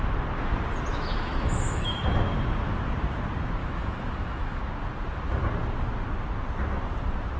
Bonn, Alemania - The Bridge
Recorded under the edge between concrete and metal parts of the brigde.